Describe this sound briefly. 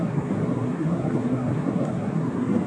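Steady road and engine noise of a moving car heard from inside the cabin, tyres running on asphalt. A few sharp clicks come through now and then.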